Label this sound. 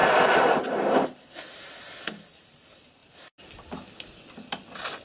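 steam locomotive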